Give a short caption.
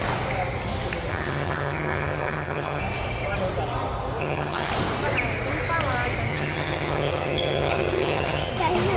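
A badminton match in a large sports hall.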